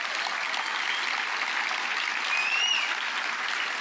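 Audience applauding, a dense steady clatter of many hands clapping. A single short whistle that rises then falls sounds through it about two and a half seconds in.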